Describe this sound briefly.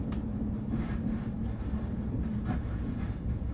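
Inside the cabin of a KTX high-speed train running along the line: a steady low rumble of wheels on rail with scattered faint clicks.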